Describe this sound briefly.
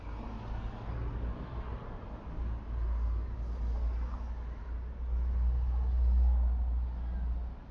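Town-centre road traffic: vehicles passing.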